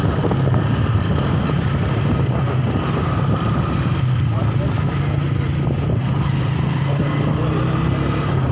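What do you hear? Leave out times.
Vehicle engines running steadily close by, a low continuous hum, with people's voices mixed in.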